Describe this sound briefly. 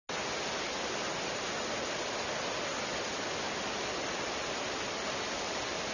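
Small cascading waterfalls pouring into a rocky pool: a steady, even rush of falling water.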